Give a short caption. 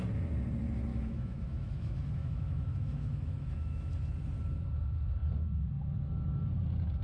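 Off-road 4x4 truck engines revving, rising and falling in pitch several times over a steady rumble of engine noise.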